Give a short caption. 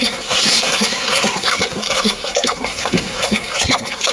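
A Kangal dog lapping lukewarm, watered-down mash from a plastic bowl in quick, repeated laps.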